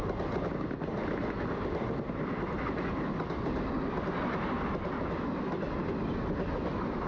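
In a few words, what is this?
passing train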